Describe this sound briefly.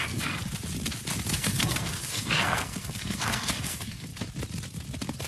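Hooves of a stampeding herd of zebra and wildebeest drumming on dry ground in a dense, continuous rumble, with several brief animal calls over it.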